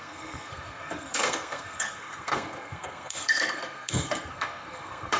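A steel kadhai clanking against the gas stove's burner grate as it is gripped with tongs and shifted into place: a string of about ten sharp metal knocks, some ringing briefly.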